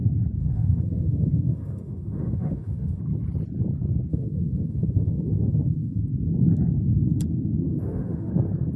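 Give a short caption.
Wind buffeting the microphone in a steady low rumble on choppy water, with water lapping at a kayak hull and occasional knocks and clicks from handling the fishing gear.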